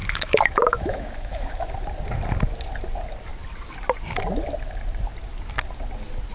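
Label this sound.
water splashing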